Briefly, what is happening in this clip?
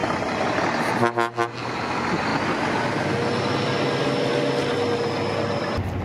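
Steady outdoor background noise around parked lorries.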